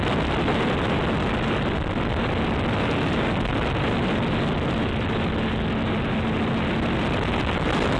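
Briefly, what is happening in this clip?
Loud, steady rush of airflow and propeller-motor noise from a radio-controlled FPV model plane in flight, picked up by its small onboard camera's microphone. A low motor hum fades in and out a few times as the throttle changes.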